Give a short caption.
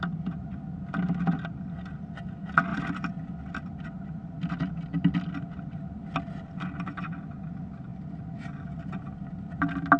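A great tit's claws and beak scratching and tapping on the wooden floor and walls of a nest box.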